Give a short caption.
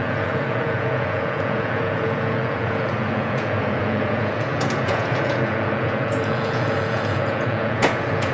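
Pak choi and tofu cooking in a hot pan over a steady hum of kitchen machinery, with a few light clicks of utensils.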